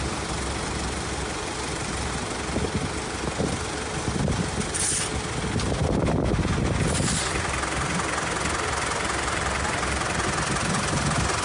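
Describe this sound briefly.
An engine runs steadily with a low pulsing rumble.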